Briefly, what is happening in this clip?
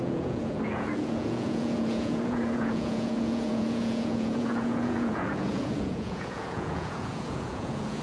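Sea-Doo GTR 230 personal watercraft running underway.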